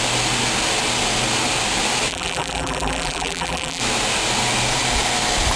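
Steady background machine hum and hiss, with a few low thumps near the end.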